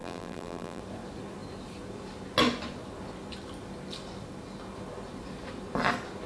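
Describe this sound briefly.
A metal fork clinks and scrapes against a frying pan in scattered strokes.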